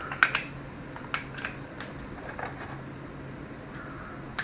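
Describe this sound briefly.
Scattered light clicks and taps of plastic and wire being handled as a 12 V computer fan's power lead and DC plug are connected for a test, over a faint steady low hum.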